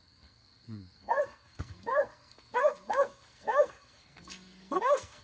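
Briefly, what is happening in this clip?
A dog barking repeatedly.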